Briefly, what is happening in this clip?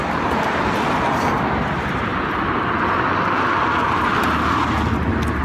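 Cars passing on the street.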